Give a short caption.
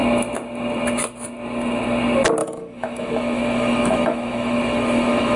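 Plastic housing parts of a small electric air horn compressor being handled and taken apart.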